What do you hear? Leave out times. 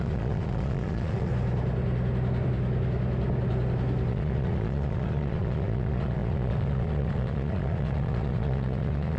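Old Frick sawmill running steadily between cuts: the constant drone of its power unit and spinning circular blade, with a strong steady hum.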